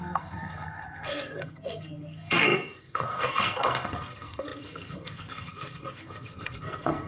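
Dishes and cutlery clinking and clattering as they are washed by hand at a kitchen sink, with the loudest clatter a little under two and a half seconds in.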